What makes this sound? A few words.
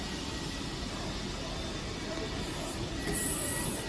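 press brake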